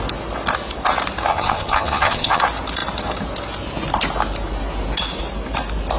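Hands fitting a washer and the plastic wheel onto the front axle of a kids' ride-on toy truck: quick, irregular clicks and taps of small hard parts being handled.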